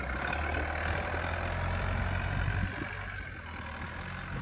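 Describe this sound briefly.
Telescopic handler's diesel engine running as the machine drives and turns, its note rising and falling with the throttle.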